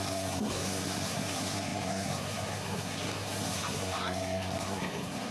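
Hitachi EX200-2 excavator's diesel engine running steadily at work, a constant hum with a steady whine over it. A short thump about half a second in.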